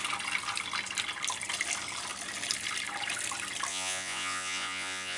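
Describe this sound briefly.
Dashi broth being poured through a cloth strainer into a pot.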